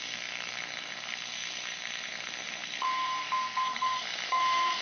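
E.H. Scott RCH Navy tube receiver's speaker giving a steady band hiss, then about three seconds in a Morse code identification as a keyed tone of about 1 kHz: a dash, a few quick dots and a final longer dash. The station sending its ID in Morse code is taken for a beacon.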